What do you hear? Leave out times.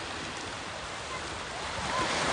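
Ocean surf: waves breaking and washing up on a beach, rising in two swells.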